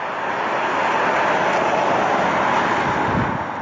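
Tesla Model X electric SUV driving past, heard as tyre and road noise with no engine sound. The noise grows louder over the first second or two and fades toward the end.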